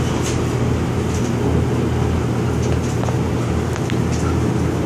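Dry-erase marker squeaking and scratching in short strokes on a whiteboard, a sharp double squeak about four seconds in, over a steady low hum of room noise.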